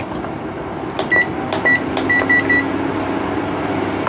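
Induction cooktop control panel beeping as its buttons are pressed: about six short, high beeps in quick succession in the second half. A faint steady hum and a few light clicks of a utensil in the pot run underneath.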